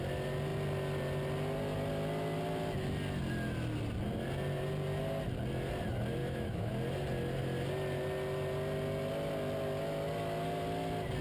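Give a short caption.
Late model stock car's V8 engine at racing speed, heard from inside the cockpit. Its pitch drops and climbs again several times as the throttle is backed off and opened up around the laps.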